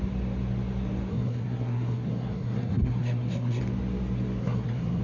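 Steady low hum throughout, with a soft knock a little over two and a half seconds in and a few light metallic clicks just after, as a steel cuticle nipper is set down on a towel.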